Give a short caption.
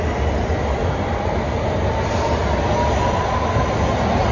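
London Underground S8 Stock Metropolitan line train pulling out of the station, its traction motors giving a whine that rises steadily in pitch as it gathers speed, over the rumble of wheels on the rails.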